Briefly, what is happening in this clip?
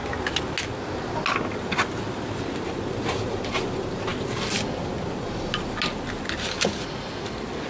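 A scattering of short, sharp clicks and taps over a steady low background hiss.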